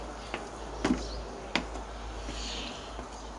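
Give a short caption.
Footfalls of sneakers stepping up onto and down from a plastic aerobic step platform: a handful of soft knocks at uneven intervals.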